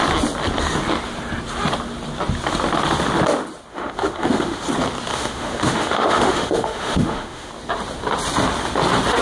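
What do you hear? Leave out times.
Jiu-jitsu grappling on foam mats: gi cloth rustling, with irregular thumps and scuffs of bodies and limbs shifting on the mats throughout.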